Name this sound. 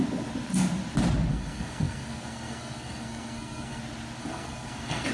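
softball bat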